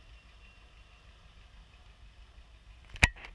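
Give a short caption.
Steady low rumble of an idling engine.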